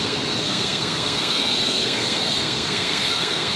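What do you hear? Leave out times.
F-15 Eagle fighter's twin jet engines running with a steady high whine over a roar.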